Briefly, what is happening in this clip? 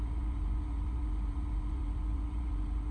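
Flatbed tow truck's engine idling steadily, with a low, even hum.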